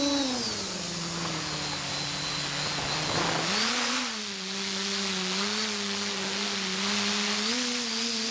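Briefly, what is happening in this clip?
Electric motors and propellers of a multirotor drone, heard from the GoPro mounted on it: a steady buzzing whine whose pitch rises and falls again and again as the throttle changes.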